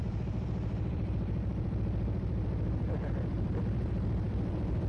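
A wooden river passenger boat's engine running steadily under way, heard from inside the covered cabin: a loud low drone with a fast, even throb.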